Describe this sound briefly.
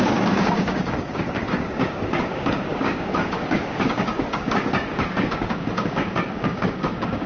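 Two-cylinder GWR Modified Hall 4-6-0 steam locomotive No. 6989 Wightwick Hall running towards the listener, its exhaust beats growing steadily louder.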